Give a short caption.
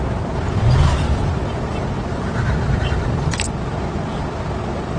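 A low rumble of background noise that swells loudly several times, with a few faint clicks.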